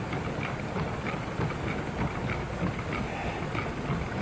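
Pedal boat under way: its paddle wheel churning the water with small splashes and knocks about twice a second, under a low rumble of wind on the microphone.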